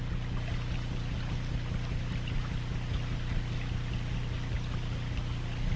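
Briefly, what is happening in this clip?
Trail camera audio: a steady hiss with a low electrical hum and frequent faint crackles, with no distinct event.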